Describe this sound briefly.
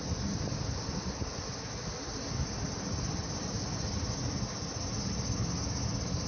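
Steady high-pitched drone of insects.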